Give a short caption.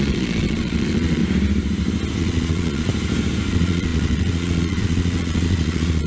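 Royal Enfield 650's 648 cc parallel-twin engine breathing through a Motowings (MW) Trident aftermarket exhaust.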